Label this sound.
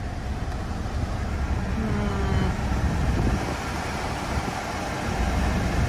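car blower fan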